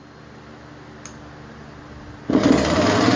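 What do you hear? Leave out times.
Husqvarna 440 chainsaw: one pull of the recoil starter cord.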